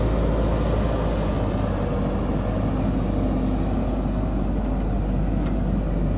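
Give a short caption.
JCB backhoe loader's diesel engine running steadily as the machine works.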